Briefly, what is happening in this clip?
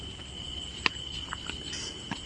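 Steady high-pitched trill of night insects, crickets.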